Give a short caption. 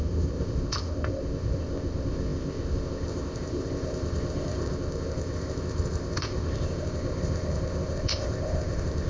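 Steady low rumble of a car's engine and tyres while driving on a paved road, heard from inside the cabin.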